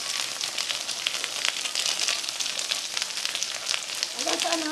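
Beef pieces, potato wedges and green vegetable stalks sizzling on a round non-stick tabletop grill pan: a steady hiss with many small crackles and pops of fat.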